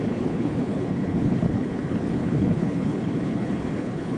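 Steady low rumble of road and engine noise inside a slowly moving car's cabin.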